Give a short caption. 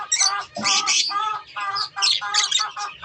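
Budgerigars warbling and chattering: a continuous stream of rapid high chirps and squawks.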